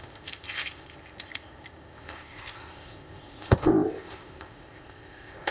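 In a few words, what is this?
objects handled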